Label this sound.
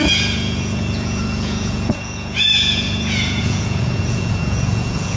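animal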